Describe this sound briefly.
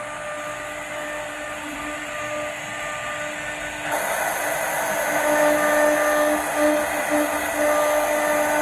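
Multi-spindle CNC router carving relief panels in wood: the spindles run with a steady whine while the carving bits cut, adding a rough cutting noise.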